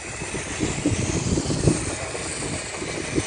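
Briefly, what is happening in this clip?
Wind buffeting the microphone in uneven gusts, a low rumble that rises and falls.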